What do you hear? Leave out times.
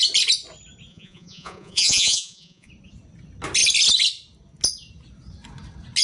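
Lovebirds chirping.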